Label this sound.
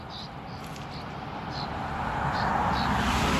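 wind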